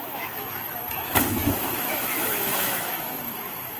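A person jumping into a river: one sharp splash about one and a half seconds in as the body hits the water, then the spray falling back for a second or so.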